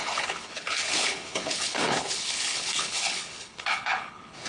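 Unboxing handling noise: a small cardboard box being pulled open and rustled, with scattered taps and knocks, the loudest about two seconds in.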